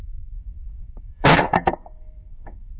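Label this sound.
shotgun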